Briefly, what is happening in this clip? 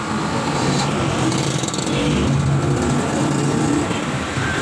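Background traffic noise with people talking.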